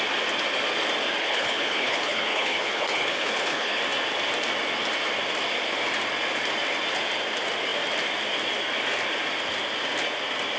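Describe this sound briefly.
Model train running on a layout's track: a steady rolling hiss with a few faint clicks.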